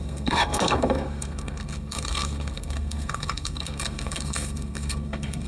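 A Pokémon card booster pack's foil wrapper being torn open and crinkled, the loudest rustle about half a second in, then scattered clicks and rustles as the cards inside are handled.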